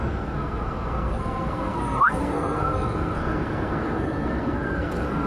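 Distant siren wailing slowly down, up and down again over a steady low rumble of traffic. About two seconds in comes one short, sharp rising chirp.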